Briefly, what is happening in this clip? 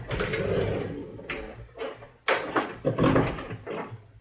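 White bifold closet doors being pulled and pushed open, panels clattering and knocking in a series of separate bursts.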